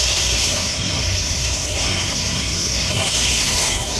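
Compressed air hissing steadily from a leaking air-operated engine fan clutch on a heavy truck, with a low hum underneath. The leak is coming from the clutch itself rather than its hose fitting.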